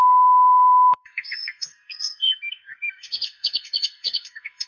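A steady 1 kHz test tone, the kind played over colour bars, cuts off with a click about a second in. Birds chirping follow, with short gliding calls and quick runs of repeated notes.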